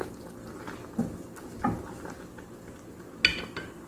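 Pot of egg noodles boiling, with a wooden spatula stirring them and knocking against the pan a few times; the sharpest knock comes near the end.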